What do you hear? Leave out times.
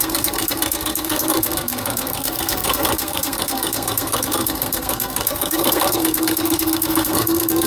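Singer portable sewing machine running with a ruffler foot attached, gathering fabric into medium ruffles.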